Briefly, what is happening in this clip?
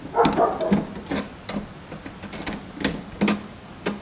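Pliers gripping and working apart two twisted-together copper wire ends: scattered sharp clicks and scrapes of the steel jaws on the wire.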